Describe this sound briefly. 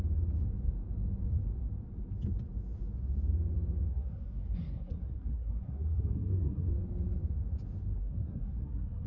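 Car driving, heard from inside the cabin: a steady low rumble of engine and road noise that swells and eases, with a few brief knocks.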